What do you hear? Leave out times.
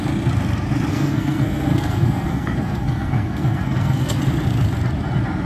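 Diesel-electric locomotive engine idling: a steady, low pulsing rumble.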